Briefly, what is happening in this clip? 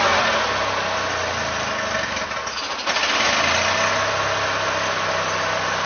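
Gravely 817 garden tractor engine running through its newly installed muffler, idling steadily.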